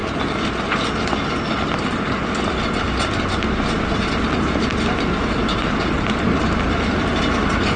Leipzig-Halle Cargo Airport
cargo airport, Leipzig, Halle, military cargo flights, Background Listening Post
Schkeuditz, Germany, 11 August 2010